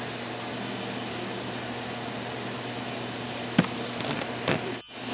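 Steady faint hiss of room tone, then a few sharp knocks and a rustle close to the microphone in the last two seconds as the recording phone is bumped and handled.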